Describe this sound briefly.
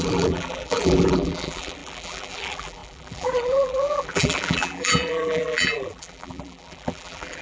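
Cattle mooing: several calls.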